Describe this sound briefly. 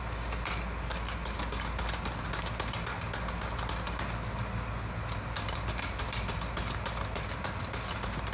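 Tarot cards being shuffled by hand.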